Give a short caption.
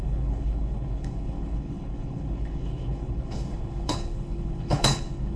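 Steady low hum of a tug's engines.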